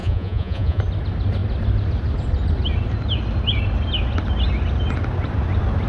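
A bird gives a quick run of about six short, high chirps around the middle, over a steady low rumble.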